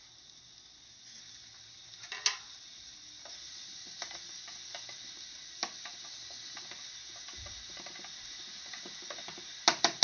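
Chopped onions sizzling faintly in olive oil in a small stainless saucepan, stirred with a wooden spoon, with a few knocks of the spoon against the pan. A quick run of sharp clicks comes near the end.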